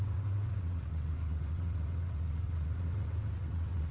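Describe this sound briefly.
Side-by-side utility vehicle's engine running steadily at low trail speed, a continuous low drone heard from the cab.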